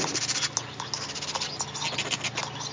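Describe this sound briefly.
Hand nail file rasping back and forth across long acrylic nail extensions to shape them.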